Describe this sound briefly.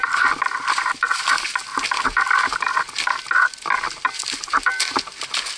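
Footsteps of a hiker and his guide dog crunching and clicking over a loose, rocky gravel trail, with the dog's harness and pack rattling in a few stretches.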